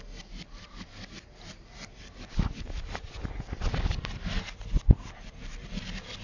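A West Highland White Terrier's claws clicking and scrabbling rapidly on a tile floor as it dashes and jumps after a laser dot, with a few dull thumps, the loudest about four and a half seconds in.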